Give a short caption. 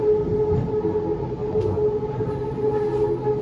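BTS Skytrain car running along the line, heard from inside the car: a steady rumble with a low hum.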